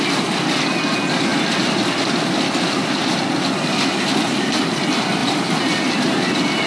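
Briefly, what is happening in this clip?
Carnival ride running at speed: its cars rolling round the track with a steady rumble and rattle.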